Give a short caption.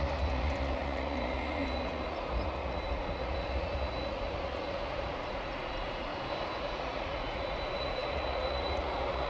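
Boeing 767 jet engines idling, a steady high whine over a broad rush and low rumble.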